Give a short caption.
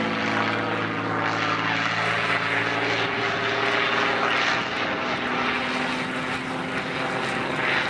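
North American P-51D Mustang's Packard Merlin V12 engine and propeller in aerobatic flight, the engine note bending up and down in pitch as the aircraft manoeuvres and changes distance.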